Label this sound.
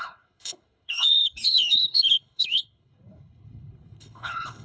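magpie-robin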